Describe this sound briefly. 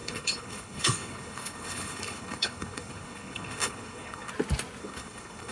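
Honey bees buzzing steadily around an opened hive, with a few sharp clicks and knocks of hive parts being handled.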